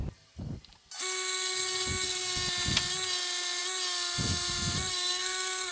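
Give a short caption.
Electric water-pump motor driving a homemade sanding disc, running with a steady whine and hiss as a wooden block is sanded on it.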